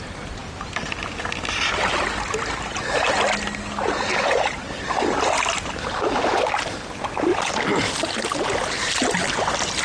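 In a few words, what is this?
water splashing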